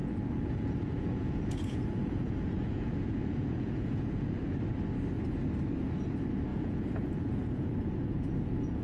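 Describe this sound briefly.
Cabin noise of a Boeing 787-8 at takeoff: its GE GEnx-1B engines at takeoff thrust and the rush of air, a steady low rumble heard from a window seat over the wing, with a faint steady whine. The jet lifts off the runway and climbs.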